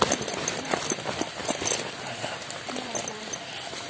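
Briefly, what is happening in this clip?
Footsteps walking along a path of wooden sleepers and gravel.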